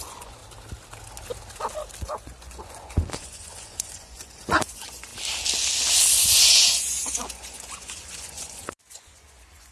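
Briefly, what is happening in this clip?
A plastic scoop digging into a barrel of grain.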